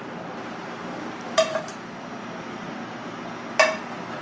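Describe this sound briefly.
Metal kitchen utensils clinking against a ceramic bowl and pan.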